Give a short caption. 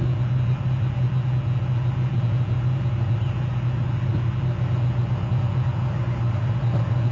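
Steady low rumble with a faint hiss above it, unbroken and unchanging throughout.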